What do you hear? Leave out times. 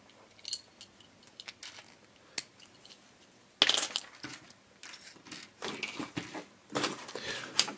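Small plastic Lego minifigure parts clicking and clattering as they are snapped together and handled.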